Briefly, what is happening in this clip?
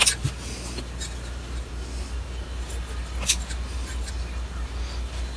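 Wire strippers snipping and stripping the leads of a new CRT socket.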